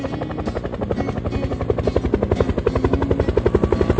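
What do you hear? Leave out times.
Helicopter flying overhead.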